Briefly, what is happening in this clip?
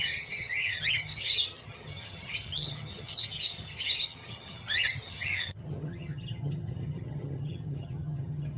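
Caged Java sparrows calling.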